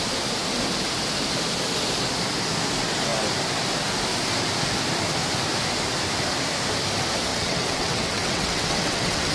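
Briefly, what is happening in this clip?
Düden Waterfalls: many curtains of water pouring into a pool, a steady, unbroken rushing.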